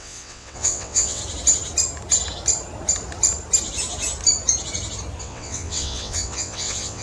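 Great spotted woodpeckers calling at a nest hole: short, sharp, high calls repeated about three times a second, starting about half a second in and running closer together later, over a low rumble.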